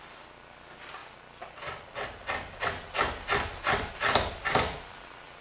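Fleshing knife scraping fat off a raccoon hide on a fleshing beam: a quick run of about a dozen pushing strokes, about three a second, starting about one and a half seconds in and growing louder.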